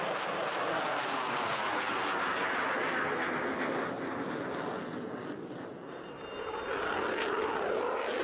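F-16 Fighting Falcon jet engine at full afterburner, a loud continuous roar with a sweeping, phasing quality as the jet climbs away after takeoff. It eases off about five and a half seconds in, then swells again.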